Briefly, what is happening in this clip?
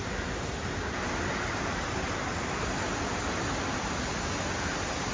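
Steady rush of falling water: heavy rain pouring down together with the jets of an outdoor fountain splashing into its basin.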